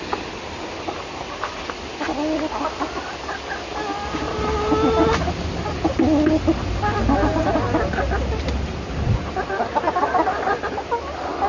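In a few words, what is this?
chicken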